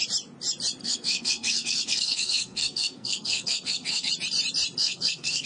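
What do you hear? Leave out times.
Javan myna chick begging.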